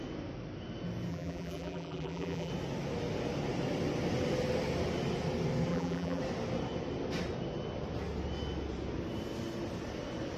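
Steady low rumble of motor vehicle engine noise, swelling a little in the middle, with a faint high peep repeating about once a second.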